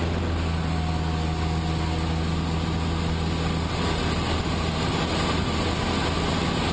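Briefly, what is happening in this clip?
Cessna Aerobat's four-cylinder piston engine and propeller droning steadily in flight, heard inside the cabin.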